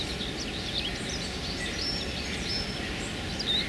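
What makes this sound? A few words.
birds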